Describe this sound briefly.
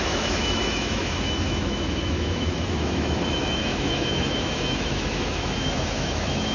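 B&C industrial washer-extractor, 300 lb capacity, in its final high-speed spin.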